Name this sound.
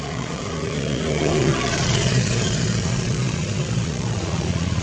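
vehicle engine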